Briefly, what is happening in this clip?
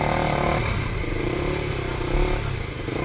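KTM Duke 390 single-cylinder engine running hard around a tight track, its revs rising and falling through the corners.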